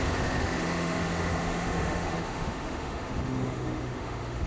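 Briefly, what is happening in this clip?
CrossCountry diesel multiple unit moving off along the platform line.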